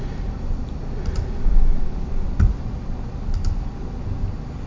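A few scattered sharp clicks from a computer mouse and keyboard being worked at a desk, with a cluster of low thuds about one and a half seconds in.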